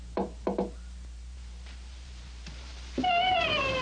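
Three quick knocks on a wooden door in the first second. Near the end comes a short, pitched, wavering tone that falls slightly.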